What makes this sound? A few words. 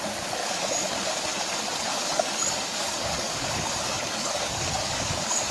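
stream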